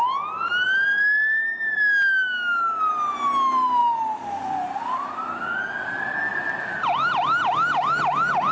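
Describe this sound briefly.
Fire truck sirens. A wail rises and falls slowly.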